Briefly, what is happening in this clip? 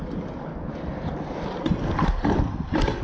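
Stunt scooter's wheels rolling over concrete, a continuous rolling noise broken by many sharp clacks and knocks of the deck and wheels hitting the ground on hops and landings.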